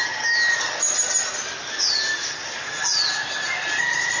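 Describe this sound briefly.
Outdoor nature ambience: insects buzzing in high-pitched pulsing bursts.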